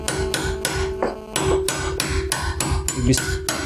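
Steel hammer tapping a ball bearing back onto a Buran snowmobile bogie's balancer tube, about four quick even taps a second with a metallic ring, starting the bearing onto its seat.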